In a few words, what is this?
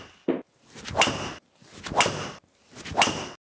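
golf driver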